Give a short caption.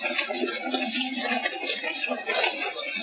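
Irregular sharp clicks and small cracks over a steady hiss.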